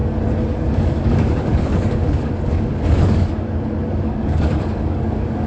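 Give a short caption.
Scania OmniDekka double-decker bus under way, heard from the upper deck: a steady diesel engine and drivetrain drone whose pitch slowly rises and falls as the bus accelerates and changes gear. Short rattles and knocks from the body and fittings are heard over the road.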